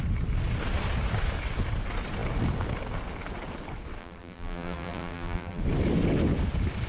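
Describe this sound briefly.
Wind buffeting the microphone of a camera carried on a fast downhill ski run: a heavy, continuous low rumble with irregular surges of hiss.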